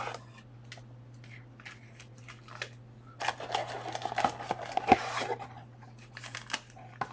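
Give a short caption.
Packaging being torn and crinkled in three longer spells, with scattered sharp clicks and knocks of handling in between; a faint steady hum runs underneath.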